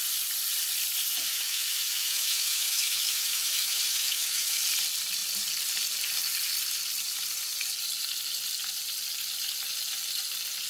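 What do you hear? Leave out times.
Minced-meat kebabs shallow-frying in hot oil in a pan: a steady sizzle.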